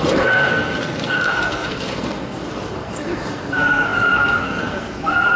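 Five short, high, steady calls, each about half a second long, over faint hall ambience.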